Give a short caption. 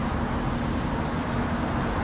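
Steady noise of street traffic.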